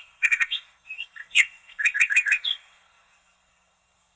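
Small bird chirping: short, high chirps and quick runs of three or four notes that stop a little under three seconds in.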